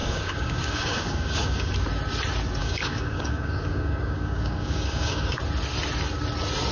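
Footsteps swishing and crunching through thick lawn grass, over a low rumble of wind and handling on a phone microphone, with a few soft ticks and one short sharp high blip late on.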